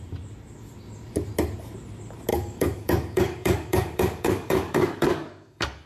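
Hammer driving a nail into a pine board: two light taps, then a steady run of about eleven blows at roughly four a second, and one last blow a little later.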